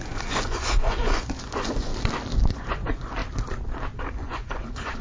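Close-up crunching and crackling of a crispy rice pancake (banh xeo) being eaten: irregular crisp crackles and crunches, with a sharp snap about two seconds in.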